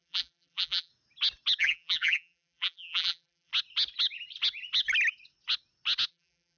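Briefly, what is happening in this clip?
Sooty-headed bulbuls (kutilang) chattering in rapid runs of short, harsh notes, burst after burst with brief silences between. These are the agitated, quarrelsome calls used as a lure (pikat) to draw in rival bulbuls. A faint steady high tone runs underneath.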